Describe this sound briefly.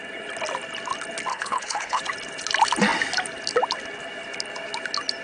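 Water dripping and trickling off a large mirror carp and the angler's arms into the reservoir as the fish is held just above the surface.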